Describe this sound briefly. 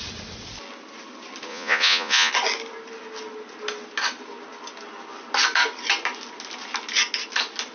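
Scattered clinks and knocks of a floor tile and hand tools against a hard tile floor as the replacement tile is set in place.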